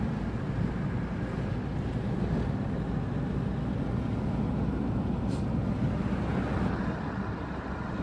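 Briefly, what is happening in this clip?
Car road noise heard from inside the cabin while driving a paved mountain road.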